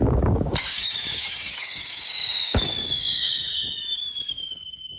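Ground spinner firework whistling: about a second in, a high whistle starts and glides slowly down in pitch, fading near the end. About two seconds after the whistle starts there is a single sharp bang.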